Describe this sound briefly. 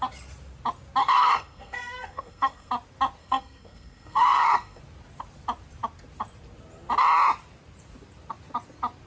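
Hen clucking and cackling.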